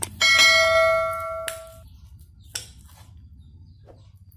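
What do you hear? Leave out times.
A metal spoon stirring slime in a glass dish, tapping the rim a few times.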